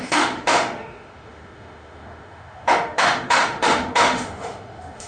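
A man laughing in short rhythmic bursts, about three a second: a run ending under a second in, then a second run of five bursts around three to four seconds in.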